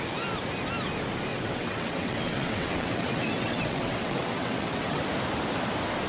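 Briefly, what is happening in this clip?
A steady rush of water, like surf at a shore.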